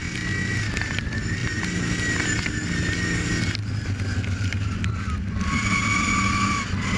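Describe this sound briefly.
Racing ride-on lawn mower's engine running hard, a high whine that rises and falls with the throttle and dips briefly several times.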